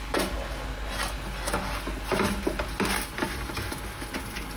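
Thin lavash flatbread rustling and crinkling as a large sheet is laid into a metal baking tray and smoothed down by hand. A scatter of soft brushes and taps about every half second.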